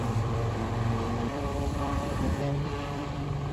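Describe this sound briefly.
Pressure washer running: a steady motor hum.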